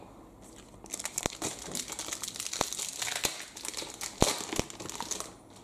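Crinkly foil wrapper of a Magic: The Gathering booster pack being handled, a dense crackling with sharp snaps. It starts about half a second in and dies down near the end.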